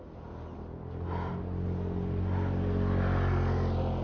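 A motor vehicle's engine running on the road, growing louder over the first three seconds and then easing slightly as it draws near.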